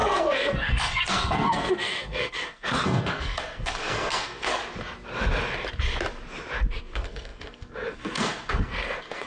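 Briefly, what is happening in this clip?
An irregular run of knocks and thuds: footsteps on a hardwood floor and the bumps of a handheld camera being carried at speed, with brief voices at times.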